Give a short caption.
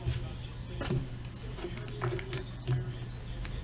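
A few short, sharp clicks, about four, spaced unevenly over a low steady hum.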